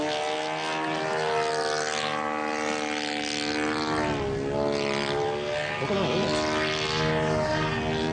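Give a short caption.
ENYA R155-4C four-stroke model engine and propeller of a Multiplex Buffalo RC plane running in flight, the engine note wandering up and down in pitch.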